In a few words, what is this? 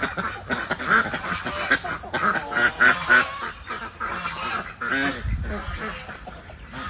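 duck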